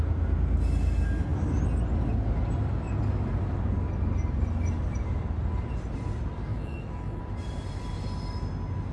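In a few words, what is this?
train wheels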